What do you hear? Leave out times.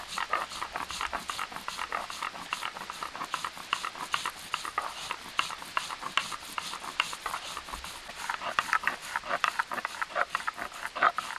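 Mustard seeds ground on a shil-nora, a hand-held stone worked across a flat grinding stone.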